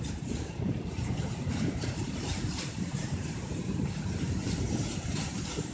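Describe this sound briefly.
Covered hopper cars of a Union Pacific freight train rolling past: a steady rumble of steel wheels on the rails, with repeated clicks and clatter from the wheels and cars.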